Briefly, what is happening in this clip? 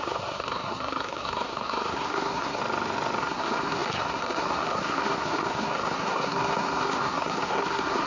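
Electric food processor motor running steadily as it blends pumpkin, bulgur and flour into kibbeh dough, with a couple of faint clicks.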